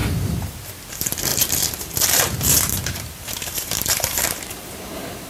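Trading-card pack wrapper being torn open by hand, with faint crinkling rips over a few seconds, loudest about two seconds in. A soft handling bump comes at the start.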